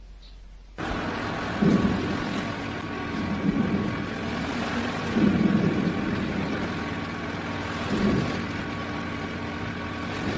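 Anak Krakatoa volcano erupting: a steady rumbling roar that starts about half a second in, with several deeper surges.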